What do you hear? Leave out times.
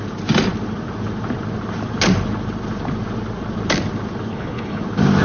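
Four sharp knocks like ambulance doors slamming shut.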